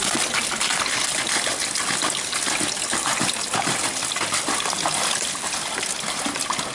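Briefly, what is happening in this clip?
A horse cantering and jumping around a wet sand arena: irregular hoofbeats, with splashing in the soaked, puddled footing.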